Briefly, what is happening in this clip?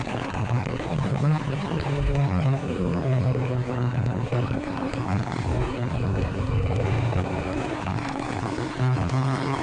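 Racing car's engine heard from inside the cabin, running hard around the circuit as a loud, steady drone.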